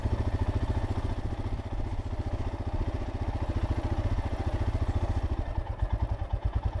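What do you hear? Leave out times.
Royal Enfield Himalayan's single-cylinder engine running at low road speed.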